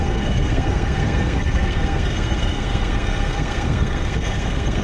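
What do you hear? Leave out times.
Boeing CH-47 Chinook helicopter running in flight: a heavy low rumble of rotors and engines under several steady high whining tones.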